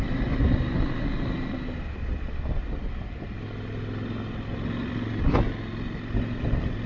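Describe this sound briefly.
Motorcycle engine running at low speed on a gravel road, its note swelling a few times as the throttle opens, with a couple of sharp knocks along the way.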